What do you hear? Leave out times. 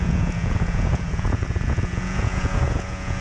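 Snowmobile engine running under way, heard from the rider's seat, its pitch rising and falling several times as the throttle changes.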